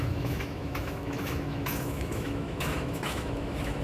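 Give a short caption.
Irregular light clicks and rattles over a low steady hum.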